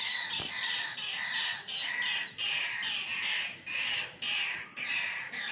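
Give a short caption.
White-throated kingfisher calling.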